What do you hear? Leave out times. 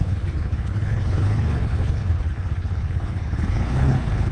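Bajaj Pulsar NS200's single-cylinder engine running at low speed, heard from the rider's seat as the bike crawls over a rough, grassy trail.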